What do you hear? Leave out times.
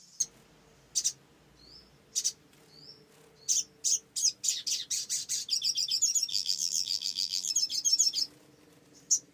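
A sunbird calling: a string of short, sharp, high chirps, broken by rapid trills.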